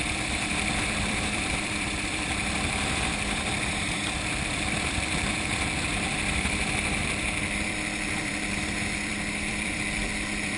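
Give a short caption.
Gyrocopter engine and propeller droning steadily in flight, a continuous hum with a couple of held tones and no changes in speed.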